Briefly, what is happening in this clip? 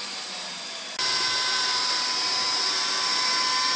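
A Snik 10 hp electric chainsaw mill sawing lengthwise through a pine block under its automatic feed: a steady, high, whining chain-and-motor sound.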